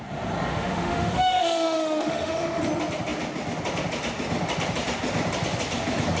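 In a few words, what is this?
electric train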